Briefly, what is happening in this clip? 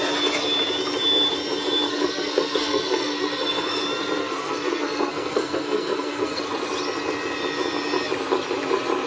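Hydraulic pump and drive of a Metalhobi Hidromek H4 500 RC excavator running with a steady hum, as the boom and bucket dig gravel. High-pitched whines switch in and out as the controls are worked.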